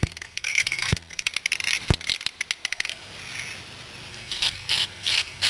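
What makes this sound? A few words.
spray can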